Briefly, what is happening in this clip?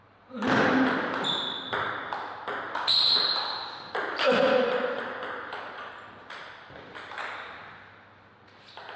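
Table tennis ball clicking off paddles and the table in several quick rallies, ringing in a reverberant hall, with short lulls between points.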